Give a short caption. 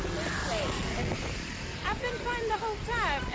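Wind buffeting the microphone over street traffic, with a voice talking indistinctly.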